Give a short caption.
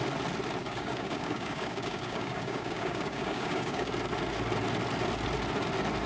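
Steady noise inside a car's cabin: rain on the roof as an even hiss.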